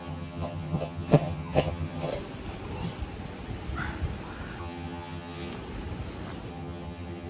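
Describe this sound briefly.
Flour being mixed by hand with hot salted water in a stainless-steel bowl for puttu: irregular knocks, clinks and scrapes against the steel bowl.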